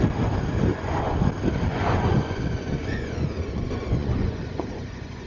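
Wind buffeting the rider's microphone on a motorcycle under way, with road and engine noise beneath, in irregular low gusts. The buffeting eases in the last second or so.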